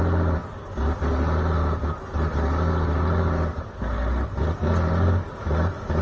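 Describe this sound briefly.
Diesel engine of an off-road trial truck working hard under load on a steep climb, revving up and dropping back again and again.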